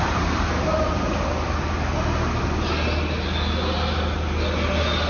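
Heavy-equipment engine running with a steady low drone under a wash of broad mechanical noise.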